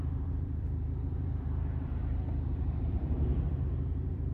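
BMW 520d's 2-litre diesel engine idling steadily, heard from inside the cabin as a low, even hum.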